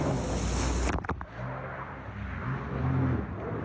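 Sea-Doo Spark personal watercraft's three-cylinder Rotax engine running hard, its pitch coming and going with the throttle, over the hiss of water spray. About a second in the sound breaks off sharply for a moment and then returns duller.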